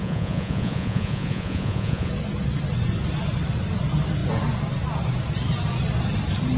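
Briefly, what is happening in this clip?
A steady low rumble like a running engine, with faint human voices over it.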